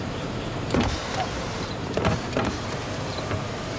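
Limousine power window running as its tinted glass rises until it shuts, with a few short knocks along the way, about a second in and again twice just after two seconds.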